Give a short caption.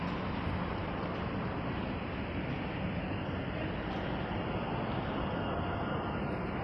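Steady, loud rushing background noise with no distinct events: the ambient roar picked up by a handheld phone microphone while walking through a busy mall concourse.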